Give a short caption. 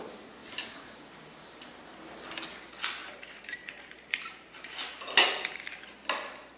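Forks and knives clinking and scraping on dinner plates, irregular.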